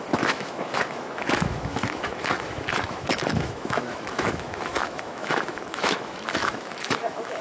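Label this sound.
footsteps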